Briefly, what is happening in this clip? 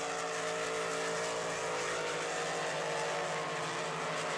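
Several supercharged unlimited displacement class race boats running flat out together, a dense multi-engine howl whose pitch slides down and back up as the boats pass.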